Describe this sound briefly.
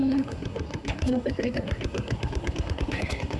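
Single-cylinder diesel engine of a two-wheel walking tractor running under load while it pulls a plough.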